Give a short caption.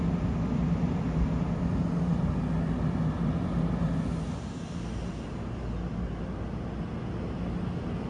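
NJ Transit commuter train of single-level coaches rolling past.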